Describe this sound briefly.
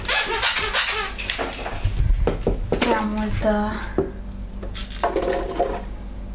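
A metal ladle clinking and scraping against a large cooking pot as boiled rosehips are scooped out and dropped into a plastic blender jug, with short clicks and knocks. Voices talk briefly in between.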